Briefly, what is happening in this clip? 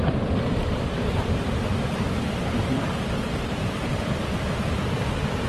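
Waterfall rushing steadily, an even, unbroken noise.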